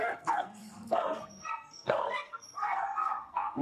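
A dog barking in a rapid string of short, loud barks, with a few yips among them. The barking comes from a dog being trained out of aggressive, dominant behaviour.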